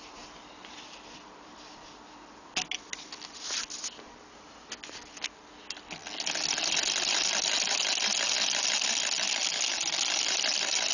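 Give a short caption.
Antique Jones hand-crank sewing machine stitching through denim.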